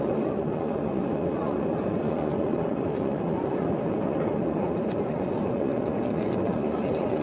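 Cabin noise of an easyJet Airbus A320-family jet airliner in its climb after takeoff: the steady roar of the jet engines and rushing air, heard from inside the cabin by a window seat.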